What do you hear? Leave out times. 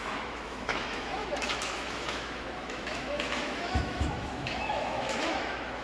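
Ice hockey game sound in an arena: spectators' voices calling out and chatting, with sharp knocks of sticks and puck against the ice and boards.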